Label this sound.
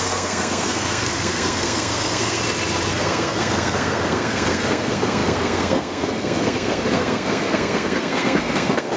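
freight train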